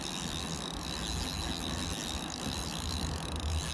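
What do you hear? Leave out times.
Korum Latitude Freespool 5000 spinning reel being wound in.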